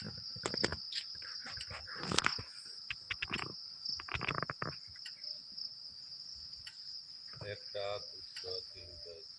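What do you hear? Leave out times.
Forest insects droning: a steady, high-pitched insect chorus.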